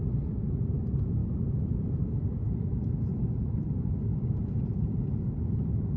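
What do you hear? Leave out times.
Steady low rumble of jet airliner cabin noise in flight, the engines and rushing air heard from a passenger seat.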